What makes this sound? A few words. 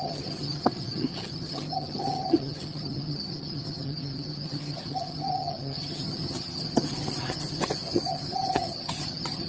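dove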